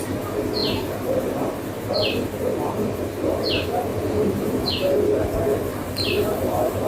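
A small bird repeating a short, high call that falls in pitch, six times at an even pace, over faint background noise.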